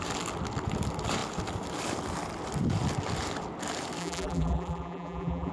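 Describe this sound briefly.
Plastic packaging crinkling and crackling as it is pulled open by hand, with a few sharper snaps.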